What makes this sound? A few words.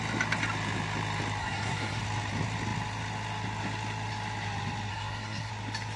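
tractor engine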